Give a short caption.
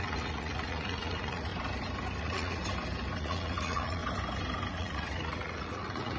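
Tractor-mounted DTH drilling rig at work: its engine and air compressor run steadily while compressed air rushes up the borehole, blasting out rock dust and cuttings as the hole is drilled.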